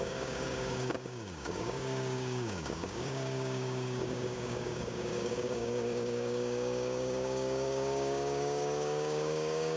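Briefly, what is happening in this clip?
Motorcycle engine heard from on board while riding, its pitch climbing slowly under throttle and dipping sharply several times as the rider shifts gears or rolls off the throttle.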